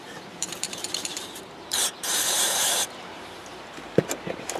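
Aerosol contact cleaner sprayed in two hissing bursts about two seconds in, a short one then one of nearly a second, cleaning the plow light module's connector sockets. Light handling clicks come before it and a sharp knock near the end.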